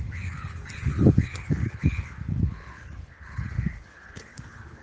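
Crows cawing again and again, harsh calls coming about every half second and thinning out after about four seconds. Under them, low thumps and rumble on the microphone are the loudest sound, strongest about a second in.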